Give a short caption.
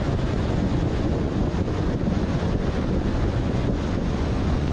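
Steady rumbling noise of a car driving on a wet road, heard through a dashcam microphone: wind and tyre noise, heaviest in the low end.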